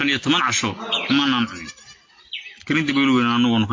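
Speech: a person talking in short broken phrases, then a long drawn-out voiced syllable held for about a second near the end.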